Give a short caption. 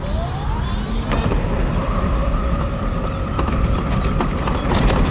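Mobility scooter on the move, heard from a camera mounted on it: continuous rattling and rumbling from the ride over the ground.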